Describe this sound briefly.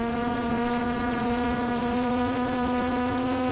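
Brushless outrunner motor and propeller of a small electric flying wing in flight.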